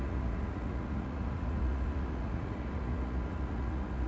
Maribor, station hall - night time
Maribor, Slovenia